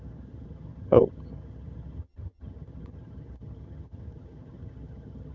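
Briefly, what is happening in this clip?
A steady low background hum with a faint steady higher tone.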